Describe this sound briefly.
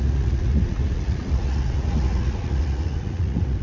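Steady low rumble of a car's engine and tyres on a wet road, heard from inside the moving car's cabin, with light scattered ticks.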